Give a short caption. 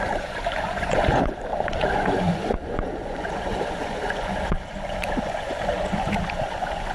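Underwater sound heard through a GoPro's waterproof housing: a muffled, even water noise with scattered sharp clicks and knocks.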